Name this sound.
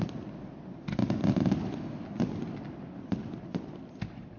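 fireworks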